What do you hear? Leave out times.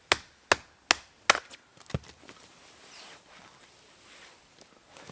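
Knife blade shaving thin curls down a dry wooden stick to make a feather stick: a long series of short, sharp scraping strokes at irregular spacing.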